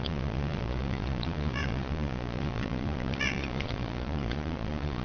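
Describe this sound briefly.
Steady low rush of the creek.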